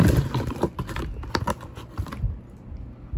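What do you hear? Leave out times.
Product packaging being handled.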